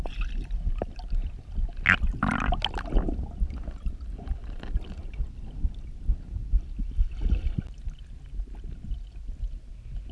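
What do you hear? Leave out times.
Water around a freediver's chest-mounted camera, heard muffled underwater: a constant low rumble with splashing and gurgling.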